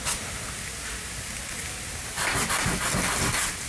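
A compressed charcoal stick drawing on newsprint, faint. There is one short stroke a little after the start, then a quick run of strokes from about two and a half seconds in until near the end.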